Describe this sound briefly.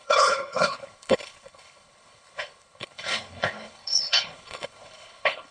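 An enamel lid clattering onto an enamelled steel pot.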